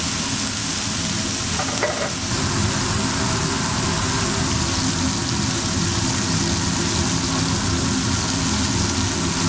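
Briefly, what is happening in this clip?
Beef burger patties and bacon sizzling on a steel flat-top griddle, a steady frying hiss over a steady low hum, with a spatula scraping the griddle now and then.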